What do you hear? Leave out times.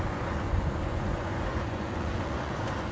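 Steady low outdoor rumble and hiss.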